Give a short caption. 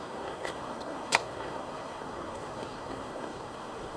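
A few sharp clicks of a tripod being opened out and its leg locks and head set.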